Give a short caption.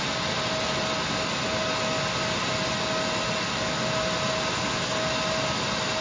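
Jet airliner noise: a steady whine over an even rumble, unchanging throughout.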